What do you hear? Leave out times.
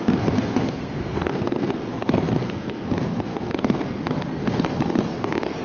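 Aerial firework shells bursting in rapid succession, many bangs close together and merging into a continuous din.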